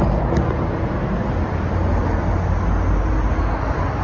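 A steady low rumble of outdoor background noise, with a couple of faint clicks in the first second.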